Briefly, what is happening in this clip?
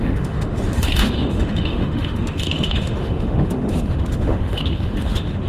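Bicycle riding recorded from a bike-mounted action camera: a steady rumble of wind and road noise, with many small clicks and rattles from the bike over bumps and a few sharper knocks.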